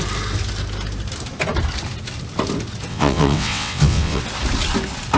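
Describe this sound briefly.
Steady low rumble of a Thalys high-speed train carriage, with a string of sharp clicks and knocks from a hand handling the plastic shell of a seat back.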